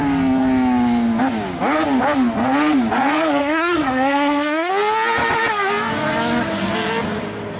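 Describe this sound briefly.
Twin-engine Suzuki-powered autocross buggy racing on dirt, its engines revving high and dropping again and again through gear changes and corners.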